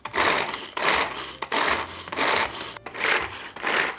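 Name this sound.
vegetable chopper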